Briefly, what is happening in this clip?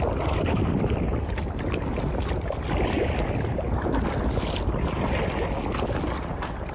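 Wind buffeting the microphone over water lapping and splashing around a kayak.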